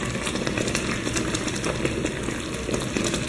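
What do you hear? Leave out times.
Thick corn pudding bubbling and popping in a covered pot on a gas burner, a steady low rumble flecked with small pops.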